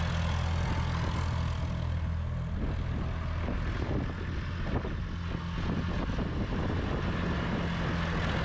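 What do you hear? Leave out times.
Massey Ferguson 253 tractor's three-cylinder diesel running steadily under load as it circles pulling a box blade through loose soil.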